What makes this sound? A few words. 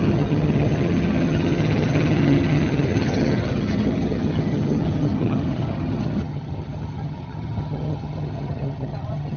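vehicle horn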